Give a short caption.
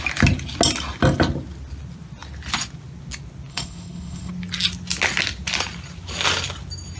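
Small metal Allen screws clinking and a small plastic parts bag crinkling as the screws are picked out by hand.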